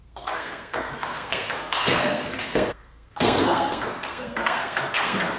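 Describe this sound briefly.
Table tennis rallies: the ball clicking back and forth off the bats and the table. There are several points, with brief quiet gaps between them.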